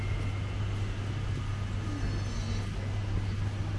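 Street background with a steady low engine hum from a vehicle running close by.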